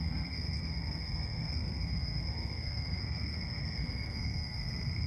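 Night insects trilling steadily at two high pitches, over a low steady rumble.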